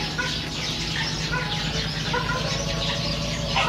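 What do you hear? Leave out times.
Birds calling in an aviary.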